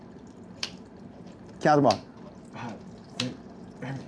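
Vodka poured from a glass bottle into a stainless steel mixing tin half-filled with ice, a faint steady trickle. A sharp click sounds about a second in and another near the end.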